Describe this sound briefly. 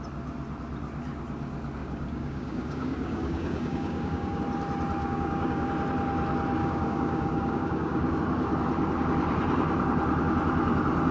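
Two S class 'bulldog' streamliner diesel-electric locomotives (EMD 16-567 engines) hauling a loaded wheat train as it approaches.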